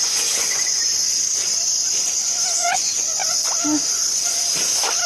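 Steady high-pitched chorus of insects, crickets or similar, buzzing without a break, with a single sharp click about three seconds in.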